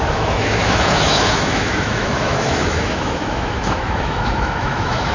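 Steady outdoor street ambience with a low rumble of distant road traffic.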